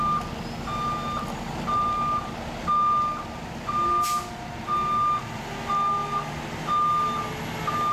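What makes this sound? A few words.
backup alarm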